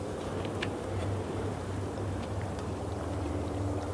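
Steady low hum with a faint background hiss, and a faint click about a second in.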